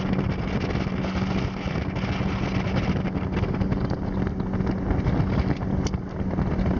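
Motorboat engine running steadily at speed, with wind buffeting the microphone and water rushing past the hull.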